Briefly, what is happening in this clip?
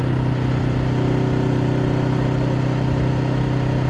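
Honda CB500F's 471 cc parallel-twin engine running through its stock exhaust at a steady cruise.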